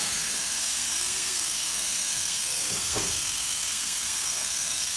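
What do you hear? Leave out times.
Steam locomotive 3135 "Spartan" hauling a train, heard from an open carriage window as a steady hiss of steam and passing air.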